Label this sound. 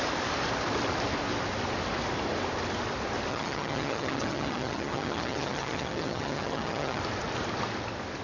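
water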